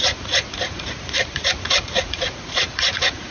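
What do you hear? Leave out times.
Palette knife scraping paste through a plastic Punchinella stencil onto card.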